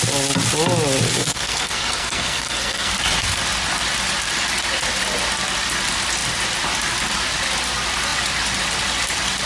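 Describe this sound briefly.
Fried rice sizzling in a frying pan on a hot electric burner: a steady fine crackle of small pops.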